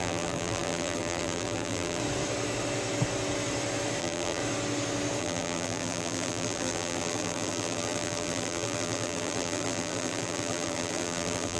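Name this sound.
cleaning machine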